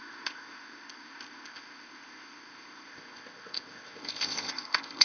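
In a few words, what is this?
dough handling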